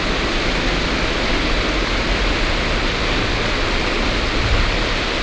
太麻里溪, Taimali Township, Taitung County - River sound
On the river bank, stream
Binaural recordings, Sony PCM D100+ Soundman OKM II